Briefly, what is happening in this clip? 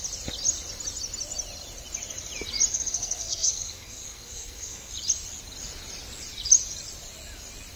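Open-air field ambience with small birds chirping: many short, high calls that drop in pitch, scattered throughout over a constant high-pitched hiss.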